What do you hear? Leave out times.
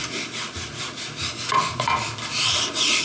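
Bamboo massage sticks rubbing and sliding over the body in long repeated strokes.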